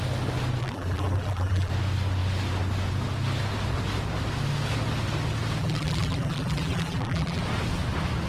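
Boat engine running steadily under way, a low drone, with water rushing past the hull and wind buffeting the microphone.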